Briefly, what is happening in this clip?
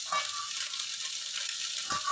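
Rice vermicelli and winged beans sizzling in a hot wok, with a spatula tossing and scraping the noodles.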